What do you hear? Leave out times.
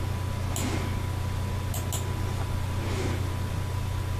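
Computer mouse clicking.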